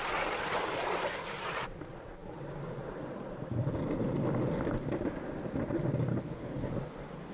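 Longboard wheels rolling over rough, patched tarmac and concrete: a low rumble with scattered clacks over cracks and seams, heaviest in the second half. Near the start a scraping hiss runs for about a second and a half and cuts off abruptly.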